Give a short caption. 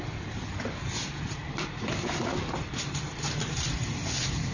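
Handling noise of unpacking an electric jug kettle: cardboard box flaps, plastic wrapping rustling, and the kettle base and glass kettle set down on a table in a run of irregular clicks and knocks, over a steady low hum.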